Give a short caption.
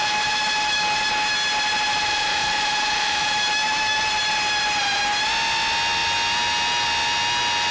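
Brushless motors and 3-inch propellers of a small FPV quadcopter (DYS 1306 motors, Gemfan Flash props) whining steadily in cruising flight, heard from the onboard camera with a hiss of air rush.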